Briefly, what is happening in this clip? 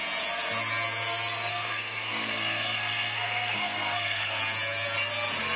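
Electric angle grinder running steadily against the edge of a steel shovel blade, a continuous high-pitched grinding noise without a break.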